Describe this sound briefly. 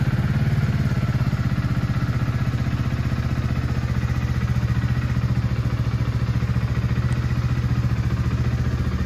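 Honda CB125R's 125 cc single-cylinder four-stroke engine idling steadily just after starting.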